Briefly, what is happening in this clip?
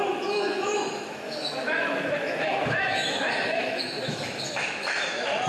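Basketball bouncing on a hardwood gym floor during play.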